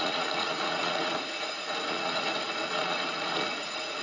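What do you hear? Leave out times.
Milling machine spindle running with a boring head, its cutter taking a cut around a metal shaft for a miniature petrol engine's crankshaft. Under a steady motor whine.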